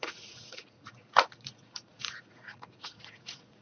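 Handling noise close to the microphone: a brief rustle near the start, then a run of irregular small clicks and crackles as things are picked up and moved.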